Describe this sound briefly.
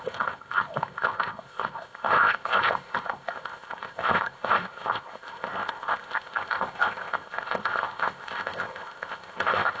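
Double-bladed kayak paddle dipping and pulling through sea water on alternate sides, with splashes and water sloshing against a plastic sit-on-top kayak hull.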